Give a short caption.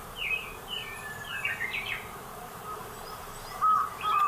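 Woodland songbirds chirping and singing, several overlapping, over a light outdoor hiss.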